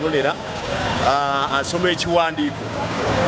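A man speaking on camera, over the steady noise of street traffic.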